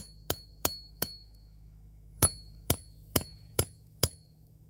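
Small axe striking the spine of an Elk Ridge bushcraft knife to baton it down through a log: sharp metal-on-metal strikes, each with a brief ring. There are four strikes, a pause of about a second, then five more about half a second apart.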